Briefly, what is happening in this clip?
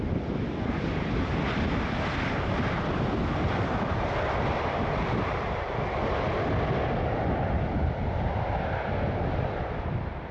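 Boeing 777-300 airliner landing.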